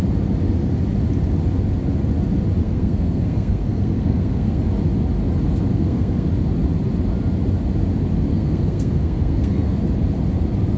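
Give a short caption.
Steady cabin noise inside an Airbus A320-232 on approach with flaps extended: a loud, even rumble of airflow and engines with a faint steady hum. Its engines are IAE V2500 turbofans.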